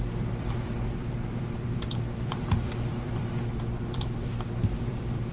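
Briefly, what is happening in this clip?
Isolated key presses on a computer keyboard.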